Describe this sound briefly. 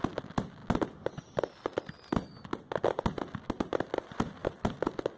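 Fireworks display.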